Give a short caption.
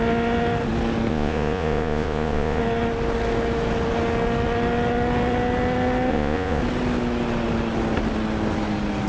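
Kawasaki Ninja 1000's inline-four engine running under way.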